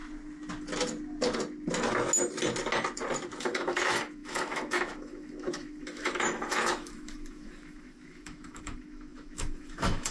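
A bunch of keys jangling and clicking in short, irregular bursts, with a steady low hum underneath.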